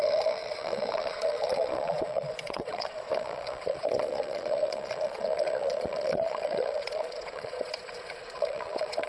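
Underwater sound picked up by a snorkeler's camera: a steady hum with gurgling water and scattered clicks and knocks, the loudest about two and a half seconds in. It begins abruptly and cuts off suddenly near the end.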